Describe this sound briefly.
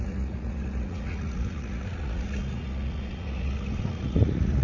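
A steady low engine drone hums throughout.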